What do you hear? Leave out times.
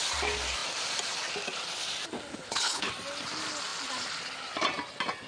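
Raw mutton pieces dropped into hot oil in a pan: a loud sizzle that slowly dies down as the meat is stirred.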